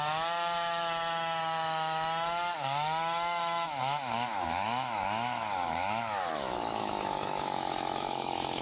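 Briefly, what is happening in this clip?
Stihl MS 382 chainsaw bucking through a felled log.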